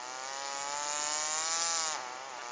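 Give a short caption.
Power-assisted engraving handpiece driving a graver as it cuts fine shading lines into a sterling silver ring.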